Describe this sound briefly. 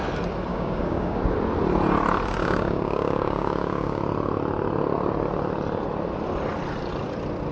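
Motor vehicle traffic heard from a bicycle on the road.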